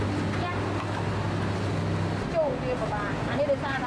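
Street ambience with a steady engine hum that cuts out about two and a half seconds in, followed by people talking.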